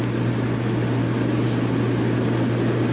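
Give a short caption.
Steady low hum of background room noise.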